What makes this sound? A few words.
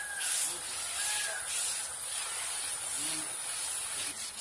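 scrubbing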